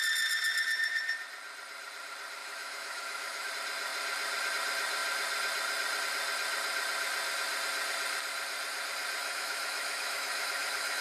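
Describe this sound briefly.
Oil-film friction test machine squealing as its spinning steel ring rubs against the loaded test sample in 100 °C engine oil, a loud steady high whistle with overtones.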